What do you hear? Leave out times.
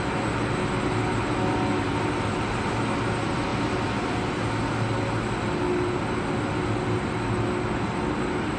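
Abrasive nylon filament extrusion line running: a steady machine hum with several constant tones over an even whirring noise from the extruder drive and the haul-off roller stands.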